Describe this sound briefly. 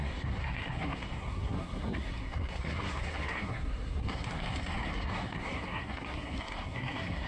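Onboard sound of a mountain bike descending a trail: wind buffeting the microphone over tyres rumbling on gravel, dirt and roots, with the bike rattling and knocking over bumps throughout.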